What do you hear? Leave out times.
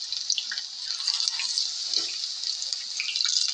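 Vegetable pakora batter frying in hot oil in a pan.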